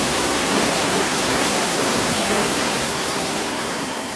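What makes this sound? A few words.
waterfall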